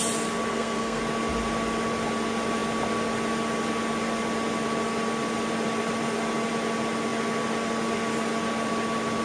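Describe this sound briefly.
TIG welding machine switched on and idling with a steady electrical hum.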